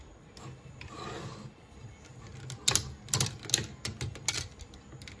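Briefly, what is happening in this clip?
Hard plastic parts of a DX King-Ohger combining robot toy being handled and fitted together.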